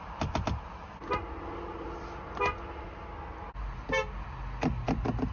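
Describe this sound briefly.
Car horns of several different cars, including a Honda, a Scion and a Toyota, honked one after another.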